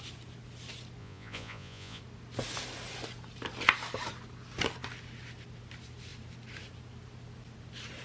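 Hands handling cotton fabric and a sheet of paper on a tabletop: soft rustles and a few light taps, with a longer rustle near the end as the paper is smoothed down, over a steady low hum.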